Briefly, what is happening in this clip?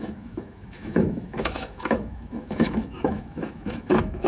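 Plastic twist-lock bulb sockets being turned and worked loose from the back of a Ford F-150 taillight housing: a string of sharp plastic clicks and knocks.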